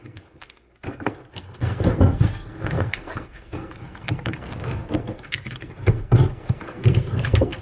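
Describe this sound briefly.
Hand tool cutting and prying apart a driveshaft's old rubber-and-steel center support bearing.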